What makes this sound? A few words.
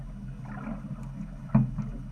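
boat engine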